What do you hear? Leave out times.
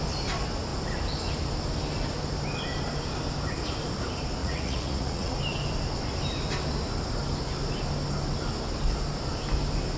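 Forest ambience: a steady high-pitched drone of insects, with scattered short bird chirps and a few sharp clicks.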